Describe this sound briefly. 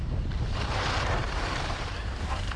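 Wind rushing over the microphone of a downhill skier.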